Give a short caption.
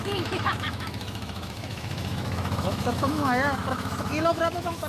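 Indistinct voices talking over the steady low hum of an engine running.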